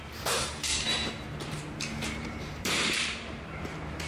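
Two sharp bangs about two and a half seconds apart, the second louder, each ringing briefly.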